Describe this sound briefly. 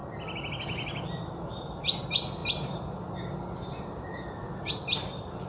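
Bohemian waxwings calling: high, thin ringing trills.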